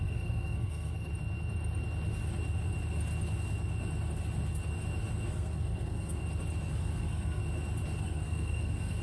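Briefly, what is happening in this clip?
EMD SD40-2 locomotive's 16-cylinder two-stroke diesel engine running steadily under way, heard from inside the cab as a loud, even low drone along with the rumble of rolling on the rails. A thin, steady high whine sits over it.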